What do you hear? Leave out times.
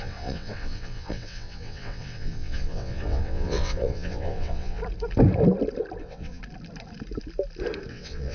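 Muffled underwater water noise from a camera held below the surface: low sloshing and gurgling that swells and ebbs irregularly, with a louder surge late on.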